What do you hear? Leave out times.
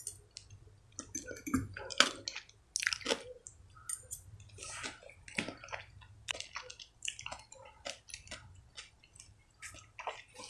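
Close-up chewing and wet mouth sounds of someone eating mashed potato and tomato salad: irregular smacks and clicks, with a fork now and then scraping or tapping the bowl.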